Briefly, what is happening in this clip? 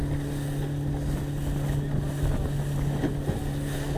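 Small motorboat's engine running at a steady pitch under way, with water rush and wind buffeting the microphone.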